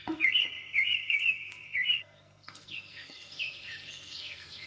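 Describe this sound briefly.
Small birds chirping and singing in repeated short phrases.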